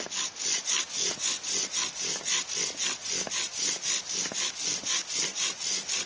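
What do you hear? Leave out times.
Bow drill being worked: an arborvitae spindle spun back and forth against its hearth board, a rhythmic rasping with each stroke of the bow.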